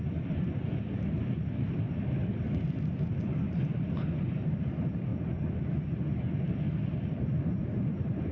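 Airliner cabin noise in cruise, heard from a window seat: a steady, even drone of the jet engines and rushing air, with no change in level.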